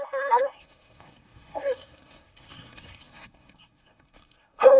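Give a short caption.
Hunting hounds barking and bawling in short bursts at an animal holed up under a pile of rocks.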